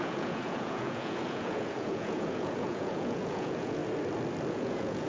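Glasgow Subway train running, a steady, loud mechanical noise with no break.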